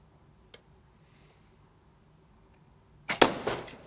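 A faint click under a second in, then a little over three seconds in a pressurised plastic Coke bottle holding petrol bursts with a loud, sharp bang, followed by the rush of the petrol catching fire.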